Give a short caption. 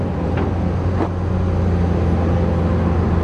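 Bulldozer's diesel engine running steadily, with a wavering higher tone over the low hum and a few short knocks scattered through it.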